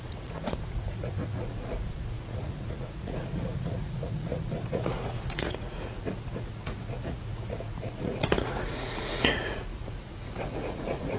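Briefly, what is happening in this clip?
Bulow X750 fountain pen nib scratching across grid paper in short, irregular strokes as words and loops are written, with a few louder scrapes.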